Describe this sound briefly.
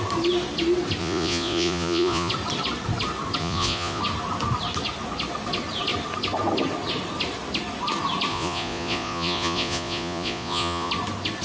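Birds calling.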